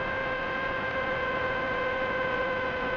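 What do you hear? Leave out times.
Brushless motor and propeller of a Wing Wing Z-84 flying wing whining with throttle.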